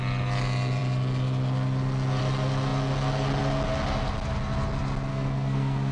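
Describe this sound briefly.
Car engines running at steady freeway cruising speed, with a strong low drone, tyre roar and wind noise.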